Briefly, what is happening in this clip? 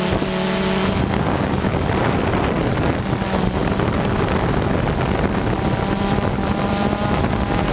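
DJI Phantom 2 quadcopter's motors and propellers humming steadily, picked up by the GoPro riding on it, with wind rushing over the microphone.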